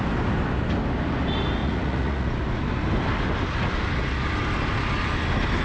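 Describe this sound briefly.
Steady city traffic noise heard from a bike moving along the street, with vehicle horns tooting several times.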